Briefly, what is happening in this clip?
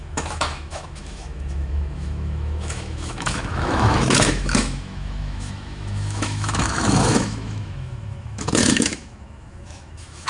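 Die-cast metal toy cars clinking and rattling against one another as they are handled and taken out of a box of cars, in irregular bursts with short pauses between.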